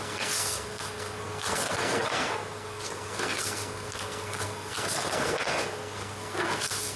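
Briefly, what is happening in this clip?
Karate roundhouse kicks landing on a partner's body: a series of short thuds and the snap and swish of cotton karate uniforms, some coming in quick pairs, over a faint steady hum.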